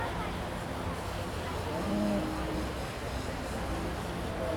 neoscenes: state fair washing cows
Pueblo, CO, USA, 29 August 2011